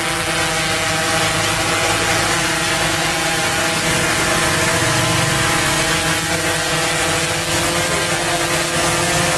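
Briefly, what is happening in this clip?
DJI Inspire 1 Pro quadcopter hovering: its four motors and propellers give a steady, loud buzzing hum of several pitches over a rushing hiss, with the pitch wavering slightly as it holds position.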